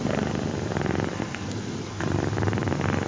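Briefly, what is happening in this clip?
Sleeping kitten purring, close up, the purr swelling and easing with each breath in and out.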